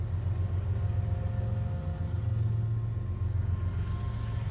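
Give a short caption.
Norfolk Southern GE ES44AC diesel locomotives rumbling as they pass slowly at the head of an empty coal train. The engines make a steady low drone that swells and eases as the units go by.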